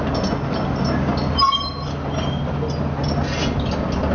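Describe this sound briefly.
Komatsu PC450 crawler excavator's diesel engine running steadily under hydraulic load as the boom and arm are worked.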